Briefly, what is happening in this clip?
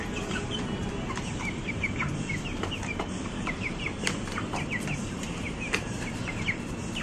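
Young chickens clucking and giving short chirping calls again and again while they feed, with scattered light clicks.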